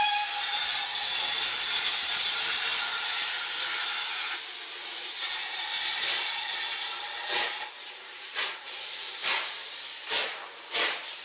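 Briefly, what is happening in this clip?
GWR steam locomotive starting away: a short whistle, a loud hiss of steam.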